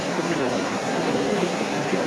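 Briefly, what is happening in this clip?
Steady rushing roar of the Mississippi River's whitewater pouring over the low rock falls and rapids, an even, unbroken water noise.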